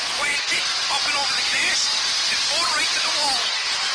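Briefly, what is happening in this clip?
Mk2 Ford Escort rally car's Pinto four-cylinder engine heard from inside the cabin under hard acceleration, with a loud steady hiss of road and wind noise.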